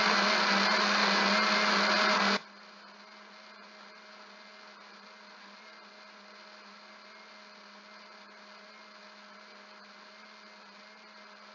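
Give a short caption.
Small electric blender running at full speed, blending fruit with water.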